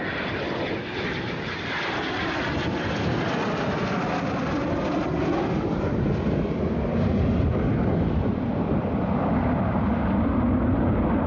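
Jet noise from a Dassault Mirage 2000 fighter's single SNECMA M53 turbofan as it flies low past: a loud, steady rushing roar whose tone slowly sweeps as the jet moves.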